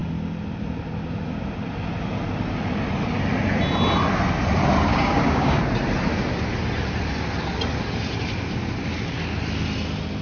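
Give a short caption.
Highway traffic passing close by: heavy trucks and motorcycles, their engines rising and fading as each vehicle goes past.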